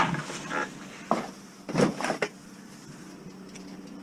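Knocking and rattling as a long-handled axe is shoved into a car crammed with plastic bags and glass bottles: a burst of clatter at the start and another about two seconds in, then it goes quieter.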